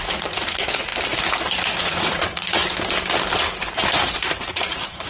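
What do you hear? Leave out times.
Plastic packaging of a Puf marshmallow biscuit packet crinkling and crackling as it is handled and opened and the biscuits are unwrapped from their clear plastic tray. It comes in spells.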